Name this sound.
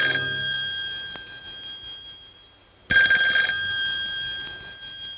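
telephone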